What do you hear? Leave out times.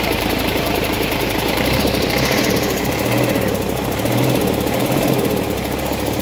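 Doosan DE12TiS inline-six turbo diesel engine running steadily, its engine-driven cooling fan spinning.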